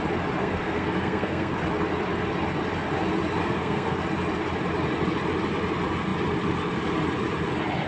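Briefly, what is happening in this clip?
Belt-driven crop thresher powered by a Massey Ferguson 385 tractor, running steadily: a constant drone with a dense, fast rattle from the drum and belts.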